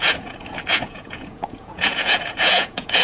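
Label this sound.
plastic gears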